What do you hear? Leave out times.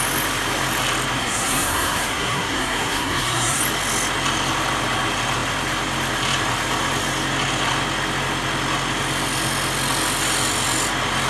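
Electric motor of a belt-driven lapidary grinding machine running steadily with a low hum, while an opal held against its wet spinning wheel gives a high grinding hiss that comes and goes as the stone is pressed on and eased off.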